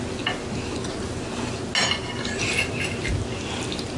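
Metal fork clinking and scraping on a white china dinner plate. There is one sharp clink about two seconds in, with fainter taps and scrapes around it.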